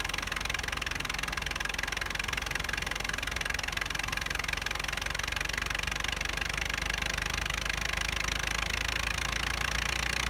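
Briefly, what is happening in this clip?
Fiat 640 tractor's diesel engine running steadily under load, driving a grain thresher. The engine's low firing beat runs under the thresher's steady rushing noise.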